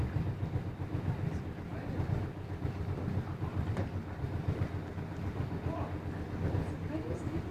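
Steady low rumble of a small boat's engine running as it motors along, echoing in a brick canal tunnel.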